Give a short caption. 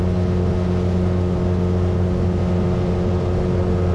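Boat outboard motor running steadily at constant speed.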